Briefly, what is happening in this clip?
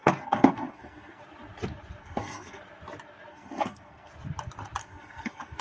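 Dishes from a dinner set knocking and clinking as they are handled, picked up and set down: scattered light knocks.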